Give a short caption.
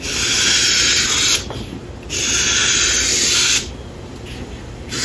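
Sharpie permanent marker drawn in long strokes across a foam-core board.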